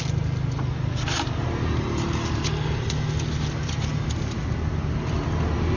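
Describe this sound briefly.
A plastic scoop scraping and crunching through shaved ice in a plastic tub, with scattered clicks and crackles as the ice is packed onto a cup.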